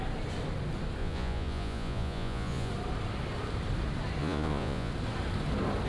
健康黃昏市場, South Dist., Taichung City - Preparing for business
Preparing for business before the market